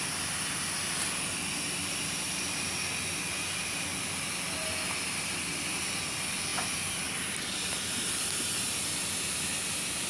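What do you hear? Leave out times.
City bus interior: steady engine and road noise with a faint hum, and a few light rattles.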